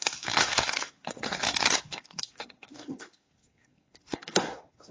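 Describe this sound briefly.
Upper Deck Extended Series hockey card pack wrapper being torn open and crinkled in the hands as the cards are pulled out.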